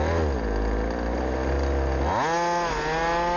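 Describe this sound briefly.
Onboard sound of a racing RC car's motor.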